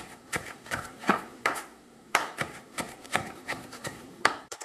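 Kitchen knife chopping fresh cilantro on a wooden cutting board, about three cuts a second with a short pause about halfway, speeding up into rapid chopping near the end.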